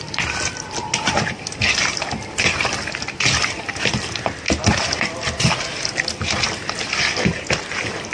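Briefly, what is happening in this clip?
A hand squeezing and kneading raw chicken pieces in a wet yogurt-and-spice marinade in a bowl: irregular squelches and sticky clicks.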